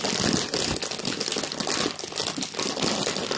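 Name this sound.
plastic bag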